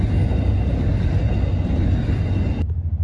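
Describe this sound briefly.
Aurizon diesel coal train.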